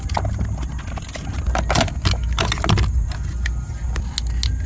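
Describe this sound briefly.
Scattered light clicks and metal ticks as small Phillips screws are backed out of a steering wheel's cruise control unit with a hand screwdriver and the loose screws and plastic switch are handled.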